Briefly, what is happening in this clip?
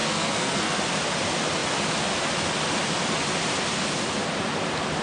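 Small forest waterfall pouring into a rock pool, a steady rushing splash of falling water.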